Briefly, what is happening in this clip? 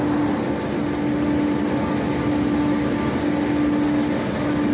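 Sawmill line of circular-saw machines and chain conveyors running, a steady machine hum and rumble.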